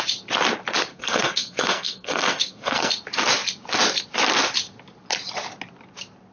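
Packaging being pulled open and handled by hand: a quick run of crunchy crinkles, about three a second, for roughly five seconds, then only a few faint clicks near the end.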